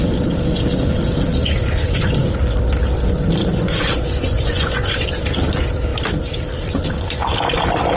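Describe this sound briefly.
Tap water running into a sink over a wet tie-dyed shirt while hands rinse and work the fabric, with splashing and dripping: excess dye being washed out.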